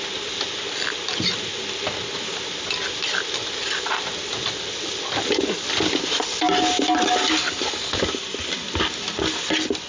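Chicken pieces and chili-herb paste sizzling in a metal pot, with a metal ladle stirring and scraping against the pot. The stirring clatter grows louder about halfway through.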